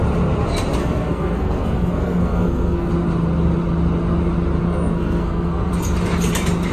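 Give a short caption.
Scania Citywide LFA articulated city bus heard from inside the cabin: its engine runs with a steady low drone as the bus comes to a stop.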